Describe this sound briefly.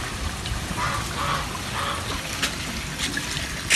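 Steady trickling of water.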